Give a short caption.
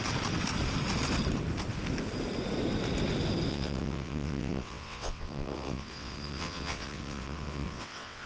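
Trampa electric mountainboard rolling along a concrete path, with wind rushing over the microphone and tyre rumble, and a faint whine from its twin motors and E-Toxx helical gear drives.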